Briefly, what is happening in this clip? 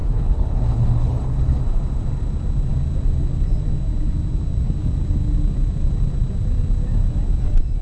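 Downtown street ambience heard while walking, dominated by a steady low rumble with motor traffic.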